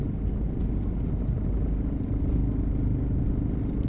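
Low, steady outdoor rumble with a distant motorbike engine running. A faint steady hum joins about halfway through.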